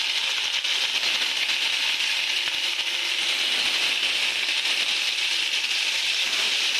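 Marinated fish pieces sizzling steadily as they deep-fry in hot refined oil in a kadai.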